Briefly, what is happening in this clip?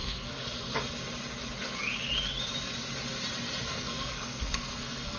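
Ground beef sizzling steadily in a frying pan as it is stirred with a wooden spoon.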